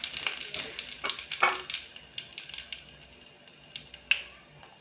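Mustard seeds, curry leaves and dried red chillies spluttering in hot oil in a clay pot: a faint sizzle with scattered sharp pops that thin out in the second half.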